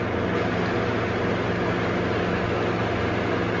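Steady background hiss with a low hum underneath, unchanging throughout: room tone.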